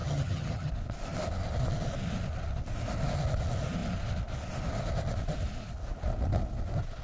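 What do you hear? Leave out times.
Long fingernails scratching on the cover of a hardcover notebook, a continuous close-up scratching with a low rumble beneath it.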